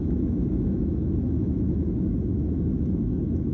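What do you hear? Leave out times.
Steady low rumble inside the cabin of a Boeing 737 jet airliner as it rolls on the ground, a mix of engine noise and the wheels on the pavement, holding even throughout.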